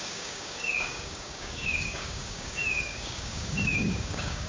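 A short high chirp repeating evenly about once a second, with a low rumble swelling to its loudest about four seconds in.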